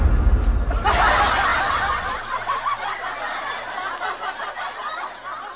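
Shrill, drawn-out cackling laughter in the style of a kuntilanak ghost, starting about a second in and trailing off near the end. Under its start, a loud low boom dies away over the first two seconds.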